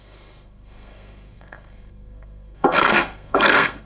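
Two short strokes of a hand tool scraping across wood near the end, smoothing the glued back of a wooden instrument body flush with its sides.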